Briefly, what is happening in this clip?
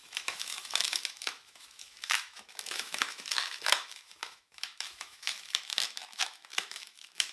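Black 260 latex modelling balloon being twisted into small loops, the latex rubbing and squeaking against itself in quick, irregular scratchy strokes.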